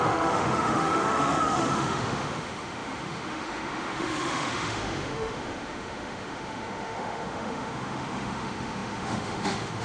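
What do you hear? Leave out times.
Trams running through street traffic.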